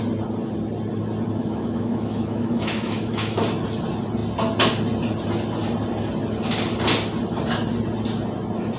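Knocks and clatters of cupboard doors and kitchen things being handled, the sharpest about four and a half, six and a half and eight and a half seconds in, over a steady low hum.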